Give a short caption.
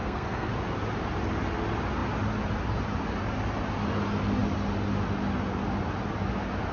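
Steady road traffic noise from a busy multi-lane city road, with cars and motorbikes passing.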